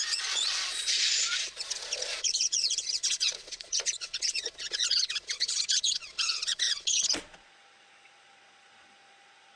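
Fast-forwarded recording of a LaserPecker Pro laser etcher at work: rapid, high chirping and squeaking that ends in a sharp click about seven and a half seconds in, then cuts to silence.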